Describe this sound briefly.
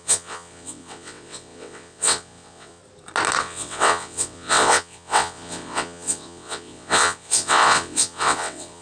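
Close-up crunching as brittle white sticks are bitten and chewed. The sharp cracks of each bite come in clusters, with quieter crumbly chewing between them.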